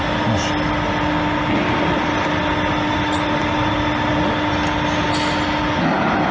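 Weiler Commodor metal lathe running with a steady mechanical hum and whir. About six seconds in, a short, louder burst of noise interrupts the hum.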